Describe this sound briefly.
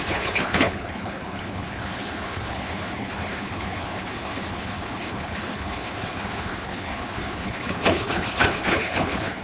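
Wire whisk scraping around a stainless steel skillet of butter and hot sauce, in two bouts.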